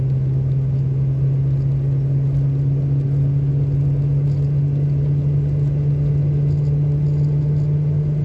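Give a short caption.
Race car's engine heard from inside the car while driving, running at a steady cruise with its pitch creeping up slowly.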